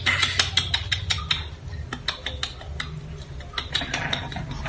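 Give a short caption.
Dogs' toenails clicking rapidly on a tiled floor in several quick runs of taps as they scamper and play, over a low hum.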